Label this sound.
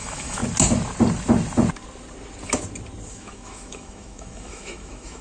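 ladle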